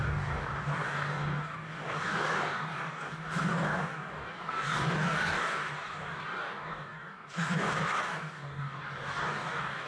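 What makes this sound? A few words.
lake waves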